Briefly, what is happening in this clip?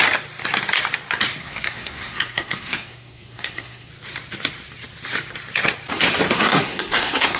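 Brown paper bag crinkling and crackling in irregular flurries as a puppy bites, shoves and burrows into it, with short quieter gaps between bouts.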